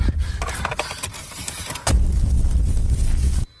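Loud, deep rumble with a flurry of clicks and crackling in the first two seconds, then a second heavy rumble about two seconds in that cuts off abruptly shortly before the end.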